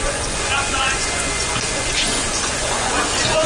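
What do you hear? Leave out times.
Distant voices shouting and calling out at intervals.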